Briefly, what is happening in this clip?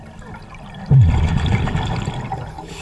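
Scuba diver breathing through a regulator underwater.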